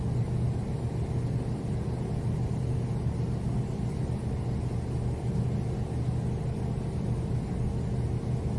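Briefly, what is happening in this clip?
Ship's engine running steadily: a constant low drone with a steady hum that does not change.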